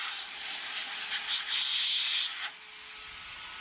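Vacuum cleaner run in blow mode, air rushing out through its hose and a plastic-bottle nozzle as a steady hiss, with a high whistle that comes and goes. The rush drops to a quieter level about two-thirds of the way through.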